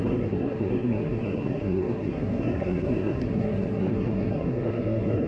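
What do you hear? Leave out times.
Excavator engine and hydraulics running steadily at working revs, heard from inside the cab.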